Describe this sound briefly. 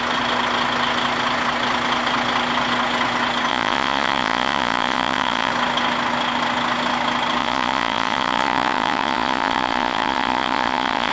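DAF XF95.480 truck's six-cylinder diesel engine idling steadily.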